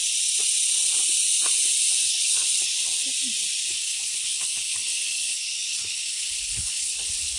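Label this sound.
cicadas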